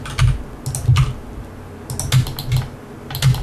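Computer keyboard keystrokes: scattered, irregular taps, some coming in quick pairs, as keys are pressed for shortcuts.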